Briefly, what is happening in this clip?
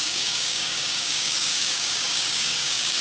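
Potato fries deep-frying in oil in a cast-iron skillet, a steady sizzle.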